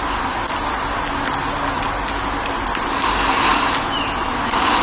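Steel tweezers and small lock pins clicking faintly against a Mul-T-Lock Interactive lock core as a pin stack is loaded by hand: a few light, scattered ticks.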